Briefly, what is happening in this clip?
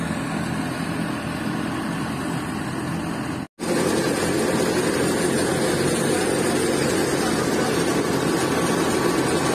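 Tractor-driven wheat thresher running steadily, its drum and V-belt drive turned by the tractor's PTO shaft.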